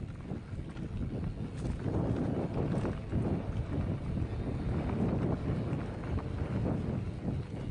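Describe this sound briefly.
Wind buffeting the microphone of a mountain bike's ride-along camera, with the bike knocking and rattling over rough trail ground.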